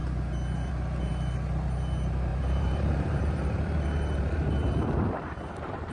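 Highway traffic heard from a moving motorcycle: a deep, steady engine rumble that eases off about four and a half seconds in. A faint high beep repeats steadily over it.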